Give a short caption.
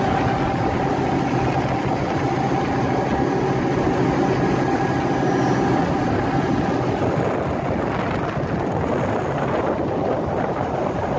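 Three Mercury FourStroke outboard engines running steadily at cruising speed, mixed with the rush of wind and water as the boat moves.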